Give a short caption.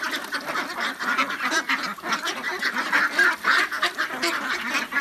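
A flock of young domestic ducks, about 40 days old, quacking continuously, with many voices overlapping into a steady chatter.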